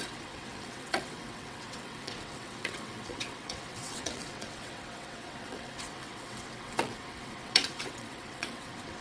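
Chicken in cream sauce heating in a pan over a raised gas flame, giving scattered irregular pops and ticks as it comes up to a simmer, with two louder pops late on. A steady low hum runs underneath.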